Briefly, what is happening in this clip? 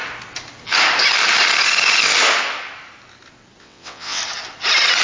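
Cordless power tool spinning new cylinder head bolts down into a Toyota 2AZ-FE engine block to snug them before torquing, in about ten short whirring runs one after another, one per bolt. The first runs are the longest.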